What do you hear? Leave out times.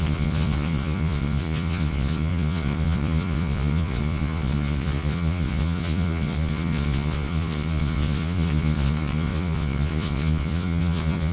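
A huge chemical fire and explosion cloud: a steady deep rumble with constant crackling and small pops over it.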